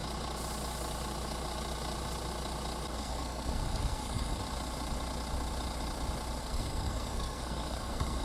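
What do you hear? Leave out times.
Heavy diesel engines of recovery trucks running steadily while the semi-truck is winched up out of the ditch.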